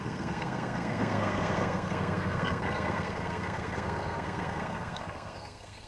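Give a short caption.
Motorcycle-and-sidecar engine running with a rapid pulsing beat.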